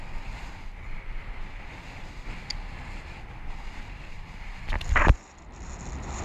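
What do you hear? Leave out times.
Wind buffeting the camera microphone over rushing water while riding a kitefoil at speed.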